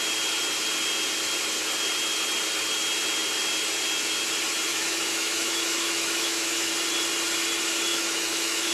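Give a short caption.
Electric food processor running steadily, its blade chopping a wet falafel mixture of chickpeas, parsley, cilantro and onion into paste. A constant motor whine that does not change pitch.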